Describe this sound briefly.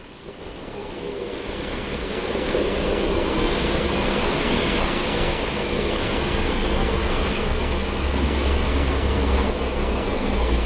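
Atlas N scale two-truck Shay geared model locomotive running along the layout track pulling box cars: a steady rumble of its motor, gearing and wheels on the rails.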